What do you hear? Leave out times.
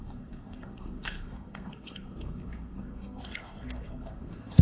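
Baby macaque biting and chewing a piece of peach, with faint scattered crunching clicks.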